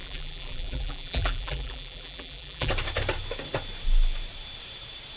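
Computer keyboard keys clicking in a few short runs of keystrokes, with a dull low thump about four seconds in.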